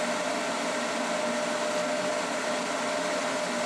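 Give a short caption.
Steady mechanical whir with a constant hum, like a kitchen fan running.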